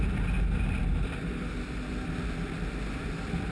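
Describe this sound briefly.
Ski-Doo 1200 4-TEC snowmobile's three-cylinder four-stroke engine running steadily at speed, mixed with wind rushing over a helmet-mounted microphone.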